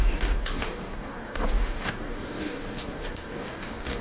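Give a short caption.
Scattered small sharp clicks and taps from a pointed hand-setting tool pressing a hand onto the 24-hour subdial pinion of a quartz chronograph movement.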